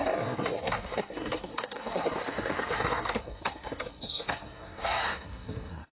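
Skateboard wheels rolling over stone paving, broken by a quick, irregular run of sharp board clacks as the tail and nose are popped and the wheels land during fast footwork tricks.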